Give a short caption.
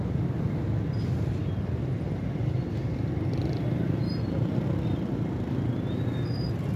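Steady engine and road noise of a ride through street traffic.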